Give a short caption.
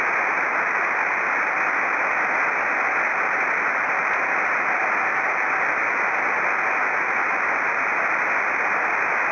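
Hiss of a 2 m radio receiver in CW mode with the Morse tone of the SV3BSF/B beacon fading in and out of it, carried by aircraft scatter off a passing airliner.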